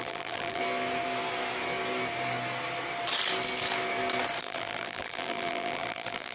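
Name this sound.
vacuum cleaner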